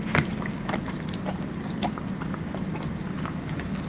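Welsh corgi gnawing on a rawhide chew: irregular crunching and cracking as its teeth work the hide, the sharpest crack about half a second in.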